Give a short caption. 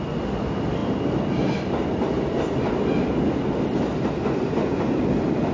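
A New York City Subway train of stainless-steel R32 cars runs past along the platform: a loud, steady rumble of wheels on rail with thin, high wheel squeal at times.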